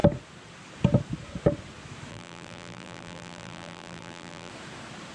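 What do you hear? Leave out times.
Rocks being handled and knocked together.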